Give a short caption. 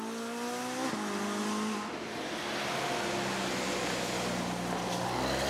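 Ferrari supercar engines revving hard and accelerating, one car after another. Each engine note climbs steeply through a gear and drops at the shift, with a few sharp cracks.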